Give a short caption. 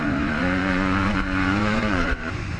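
Off-road dirt bike engine ridden hard, its pitch rising as it revs out and dropping back again and again through gear changes and throttle cuts. Sharp knocks from the rough ground run through it.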